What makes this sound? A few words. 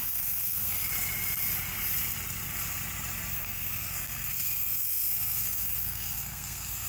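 wheat straw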